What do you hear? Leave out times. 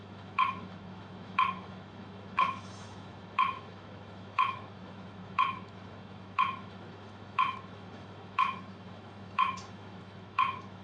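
Metronome ticking at 60 beats per minute.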